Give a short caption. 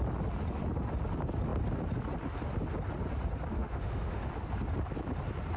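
Wind buffeting the microphone on a moving boat that is towing a banana boat, over a steady rush of water and the boat's motor.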